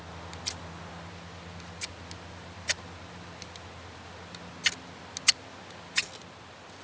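Knife spine struck down a ferrocerium rod to throw sparks onto a pile of wood shavings: about six short, sharp metal scrapes at uneven intervals.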